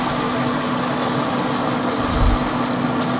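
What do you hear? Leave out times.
A Traeger pellet grill running with a steady hum while a trigger spray bottle squirts apple juice over the ribs in several runs of quick squirts.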